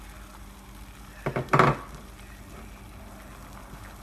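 Eggs and spinach frying faintly in a nonstick pan. A short clatter of kitchenware, two quick knocks with a brief ring, comes about one and a half seconds in.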